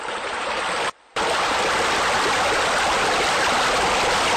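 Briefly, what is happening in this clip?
Steady rushing and splashing of falling water, like pool fountains and a spa spillover.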